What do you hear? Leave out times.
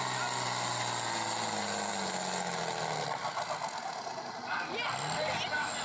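Red International farm tractor's diesel engine running flat out under full load as it drags a weight sled.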